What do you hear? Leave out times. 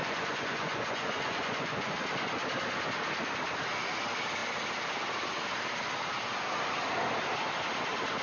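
Modified underbone motorcycle engine running continuously at high revs through an aftermarket exhaust.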